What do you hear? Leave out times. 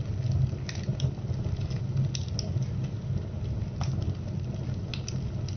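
Wood logs burning in a fireplace: a steady low rush of flame with scattered, irregular crackles and pops.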